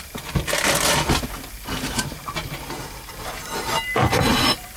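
Handling noise: rustling and light knocks in two bunches, about a second in and again about four seconds in, with quieter stretches between.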